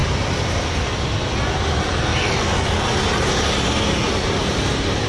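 Steady rumble of street traffic, with motor vehicles passing on the road.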